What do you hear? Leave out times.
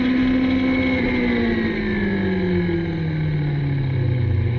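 Sport motorcycle engine under way, heard from a camera mounted on the bike.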